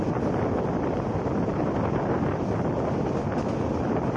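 Steady wind noise buffeting the microphone from a moving passenger train, over the running rumble of the coaches on the track.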